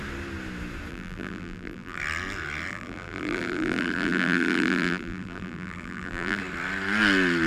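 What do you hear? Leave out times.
Motocross bike engine ridden hard, its revs climbing and dropping over and over as the throttle opens and closes.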